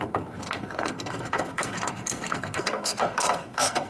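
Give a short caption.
Light clicks and knocks of bolts and brackets being handled and started by hand.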